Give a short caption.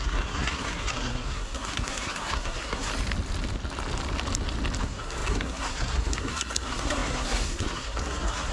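Mountain bike rolling over a gravel track, the tyres crunching with many small clicks and rattles under heavy wind buffeting on the microphone.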